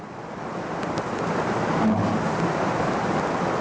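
A steady, loud rushing noise with no speech, growing louder over the first two seconds and then holding level.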